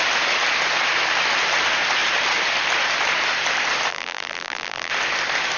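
Large audience applauding, a dense steady clatter of many hands clapping that dies away near the end.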